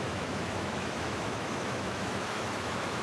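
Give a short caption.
Steady loud rush of the Cañete River, fast shallow water running over stones, with two brief dips where the sound cuts.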